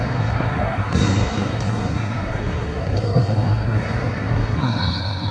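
A volleyball being hit and bouncing on a sports-hall floor: sharp thuds at the start, about a second in and again near the end, over the noisy background of a large indoor hall, with a few short high squeaks of shoes on the court in between.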